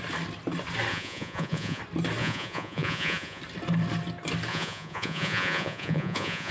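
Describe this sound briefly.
A hand squishing cauliflower florets through thick cornflour batter in a steel bowl.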